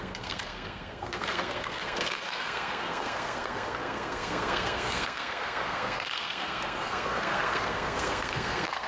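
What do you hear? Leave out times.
Hockey skate blades scraping and carving on the ice, with sharp clacks of sticks and puck now and then.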